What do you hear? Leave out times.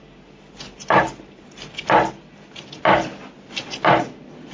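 Kitchen knife cutting a futomaki sushi roll into pieces, each slice ending in a knock of the blade on the chopping board.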